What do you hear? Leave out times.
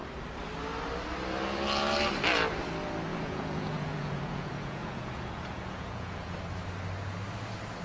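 A motor vehicle's engine passing by.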